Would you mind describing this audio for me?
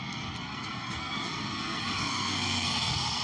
Sound effects > Vehicles
car passing 2
Sound of a car passing by in wet, cool weather, with winter tires on the car. Recorded using a mobile phone microphone, Motorola Moto G73. Recording location: Hervanta, Finland. Recorded for a project assignment in a sound processing course.
vehicle, drive